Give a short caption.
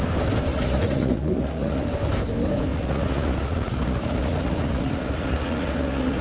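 Jet boat engine running at speed, its pitch rising and falling with the throttle and dipping briefly a few times, over a steady rush of water and wind.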